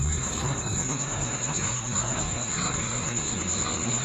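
Insects trilling steadily at a high pitch in the background, over a low, even background rumble.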